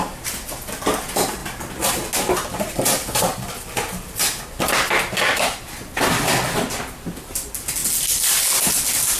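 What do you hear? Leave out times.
Trading-card pack wrappers crinkling and tearing open, with cards slid and shuffled against each other in the hands.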